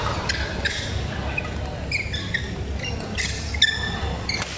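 Badminton rally: sharp smacks of rackets hitting the shuttlecock, the loudest just before four seconds in, among short squeaks of court shoes on the floor.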